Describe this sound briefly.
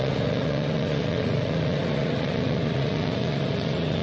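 Refrigeration compressor unit of a refrigerated truck's cooling system running, a loud, steady mechanical hum that does not change.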